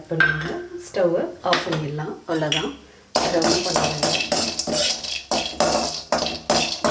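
Metal spoon scraping and clinking against an aluminium kadai as roasting peanuts are stirred. The rapid clatter starts about halfway in and keeps up from then on.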